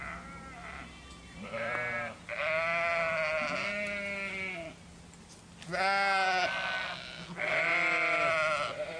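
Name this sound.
sheep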